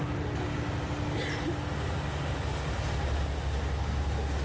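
Vaporetto water bus's diesel engine running steadily underway, a low drone under a steady hiss; the engine note deepens about three seconds in.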